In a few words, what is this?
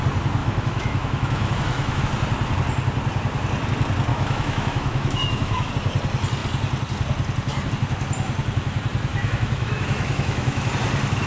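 air hose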